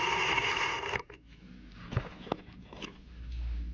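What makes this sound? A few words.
power tool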